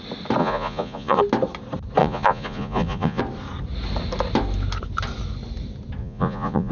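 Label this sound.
hand drill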